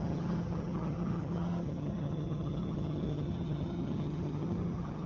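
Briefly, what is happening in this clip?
Small gasoline engine of a kids' go-kart running steadily.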